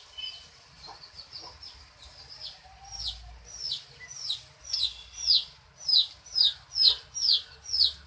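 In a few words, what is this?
frying, bird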